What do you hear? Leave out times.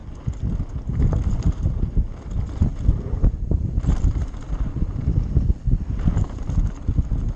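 Mountain bike riding fast down a gravel and dirt trail: wind buffeting the helmet-camera microphone, tyres crunching over loose stones, and the bike rattling and knocking over rough ground.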